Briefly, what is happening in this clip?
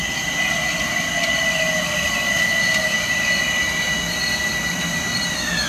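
Metro-North Bombardier M7 electric multiple unit pulling into the station: a steady high electric whine over a low track rumble, growing louder as it nears.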